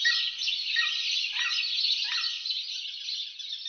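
Birdsong: a dense chatter of high chirps, with a repeated call that falls in pitch sounding four times in the first two and a half seconds.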